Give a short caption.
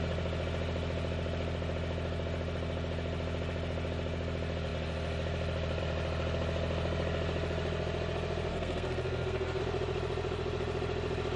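1982 Allis-Chalmers 6140 tractor's Toyosha 2.3-litre three-cylinder diesel engine running steadily at an even speed.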